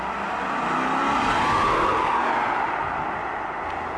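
Maserati 4200 coupé's V8 engine accelerating away and passing close by. The engine note rises and the sound swells to its loudest about one and a half seconds in, then eases as the car drives off. There is a sharp click near the end.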